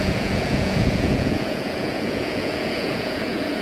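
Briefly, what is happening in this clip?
Steady city traffic noise rising from the roads below, with a constant hum underneath and wind buffeting the microphone in several gusts.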